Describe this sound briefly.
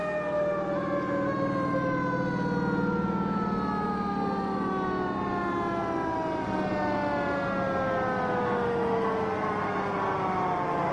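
Several fire truck sirens sounding over one another as the trucks pass.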